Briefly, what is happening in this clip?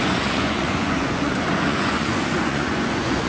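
Street traffic noise.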